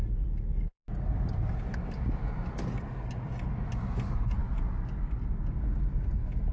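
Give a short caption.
Car cabin noise while driving slowly on rough dirt: a steady low rumble from the engine and tyres, with small crackles and clicks from the tyres on the loose ground.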